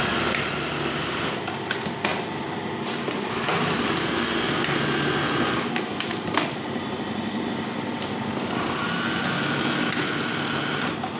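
Brother 814 buttonhole sewing machine running at a steady, unhurried pace: a smooth, soft mechanical hum with a few clicks. With its number 46 gear it sews many stitches per buttonhole and so runs slowly and quietly.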